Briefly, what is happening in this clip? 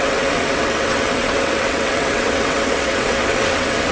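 Woodworking workshop machinery.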